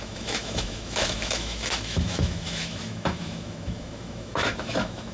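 Cardboard trading-card boxes handled by hand: a scatter of short scrapes, taps and rustles, loudest just after the start and again about four and a half seconds in.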